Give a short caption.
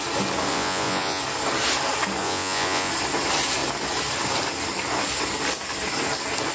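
Caramel sauce of sugar and evaporated milk bubbling and sizzling in a pan as it cooks down, stirred with a wooden spatula that scrapes against the pan now and then.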